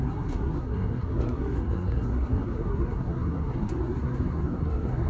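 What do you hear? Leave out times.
Steady low rumble of an Airbus A380's cabin noise, engines and air flow, holding an even level throughout, with a few faint rustles of menu pages now and then.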